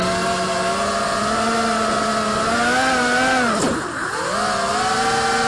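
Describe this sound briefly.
FPV quadcopter's electric motors and propellers whining, the pitch rising and falling with the throttle.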